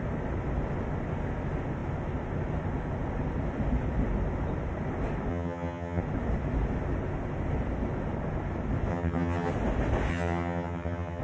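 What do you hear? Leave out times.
MP36PH-3C diesel locomotive's EMD 645F3 engine running at speed, heard from the car behind, under a steady rumble of wheels on rails and wind noise.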